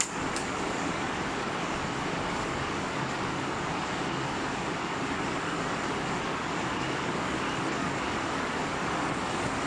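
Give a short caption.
Metro-North M8 electric train standing at the platform, its onboard equipment running with a steady, even noise.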